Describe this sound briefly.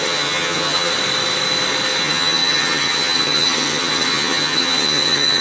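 Fine wire drawing machine with annealer running: a steady, loud mechanical hiss and hum with a constant high whine over it.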